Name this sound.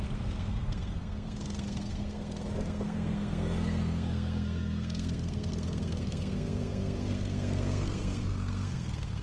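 ATV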